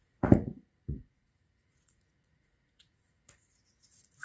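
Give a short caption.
Rusty steel shaft of a small water-pump motor being scrubbed with an abrasive pad to clean off rust: fast back-and-forth rubbing, after a few knocks of the motor being handled.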